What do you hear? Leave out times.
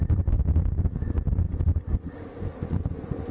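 A vehicle driving through an unlit rock tunnel: a loud low rumble of engine and tyres, with many knocks from the rough road surface.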